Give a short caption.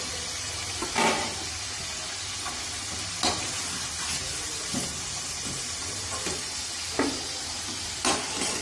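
Litti deep-frying in hot oil in a kadai with a steady sizzle. Sharp metal clinks come now and then as a steel slotted spoon knocks against the pan while the fried litti are lifted out.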